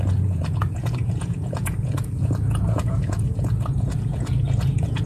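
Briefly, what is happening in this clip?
A mother dog licking and chewing at a wet birth sac: a run of small wet clicking and smacking mouth sounds, over a steady low hum.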